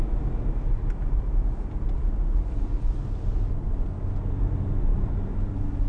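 Cabin sound of a facelifted Audi A5 diesel under way: a steady low engine hum over tyre and road rumble, smooth and without diesel clatter.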